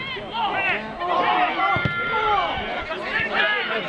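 Several voices shouting over one another on a football pitch, with a couple of sharp thuds, one right at the start and one about two seconds in.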